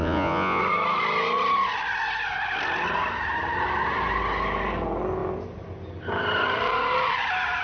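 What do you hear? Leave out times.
Ford Mustang drift car sliding: the engine revs hard, its pitch rising and falling, over the hiss and squeal of spinning tyres.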